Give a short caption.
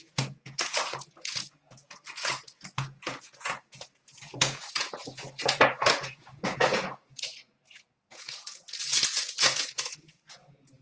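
Cardboard box of hockey trading cards being torn open and its wrapped packs handled: a run of irregular tearing and crinkling with short pauses between.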